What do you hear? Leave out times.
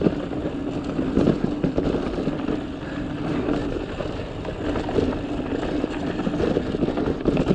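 Mountain bike riding over rough, rocky dirt singletrack: continuous tyre rumble and trail noise with frequent knocks and rattles from the bike over rocks and bumps, under a steady low drone.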